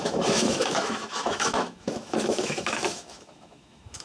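A cardboard box and a clear plastic tray insert being handled as a vinyl figure is pulled out of its packaging: irregular rustling, scraping and small clicks that stop about three seconds in.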